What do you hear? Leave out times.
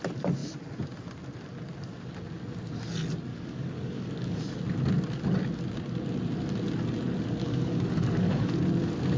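Rain falling on a car's windshield and roof, heard from inside the cabin over the steady low hum of the car in slow traffic.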